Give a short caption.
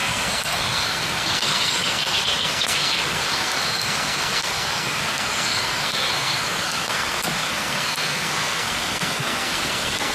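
Outdoor woodland ambience: a steady rushing background hiss, with several short, rapid, high trills and a few sharp clicks.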